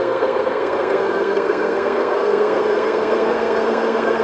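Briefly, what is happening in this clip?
Electric stand mixer running steadily on its motor, its paddle beating cream cheese and butter in a glass bowl until creamy and smooth.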